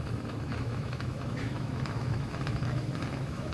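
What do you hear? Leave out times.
A low, steady mechanical hum with scattered faint clicks.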